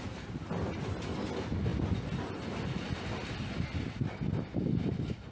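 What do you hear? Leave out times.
Freight train of flat wagons rolling past, with a steady rumble and the wheels clacking over rail joints.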